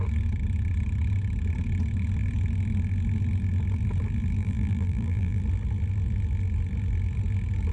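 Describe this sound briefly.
Wind buffeting and tyre noise on the microphone of a GoPro mounted under the saddle of a moving road bike: a steady, dense low rumble.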